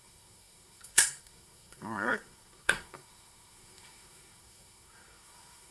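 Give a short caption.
Lighting a tobacco pipe.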